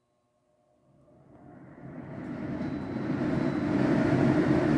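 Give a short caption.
Hauslane UC-PS18-30 range hood.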